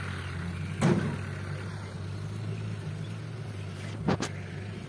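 Loaded dump truck's engine running steadily as it drives slowly over rutted dirt. There is a loud sharp bang about a second in and two quick knocks near the end.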